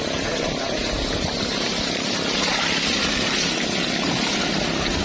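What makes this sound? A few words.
hose water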